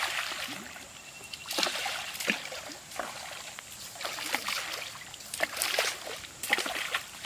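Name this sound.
water splash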